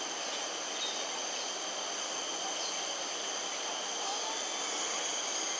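Steady insect chorus: several high, continuous trilling tones held without a break over a constant hiss of background noise.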